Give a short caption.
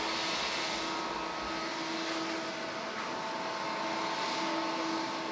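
Jet engines of a Boeing 777 airliner running steadily at taxi power, a whine of several held tones over a rushing roar.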